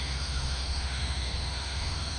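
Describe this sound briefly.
Handheld electric drilling machine boring holes into granite.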